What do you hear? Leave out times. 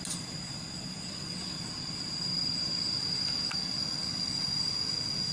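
Outdoor ambience: a steady high-pitched insect drone over a low rumble, with a few faint clicks.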